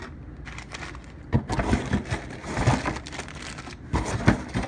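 Clear plastic bags of robot-kit parts crinkling as they are handled, with a few dull knocks as the bagged parts are set down on a wooden tabletop.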